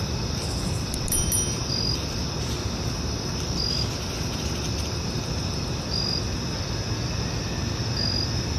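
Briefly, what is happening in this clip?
Steady cricket-like insect chirring.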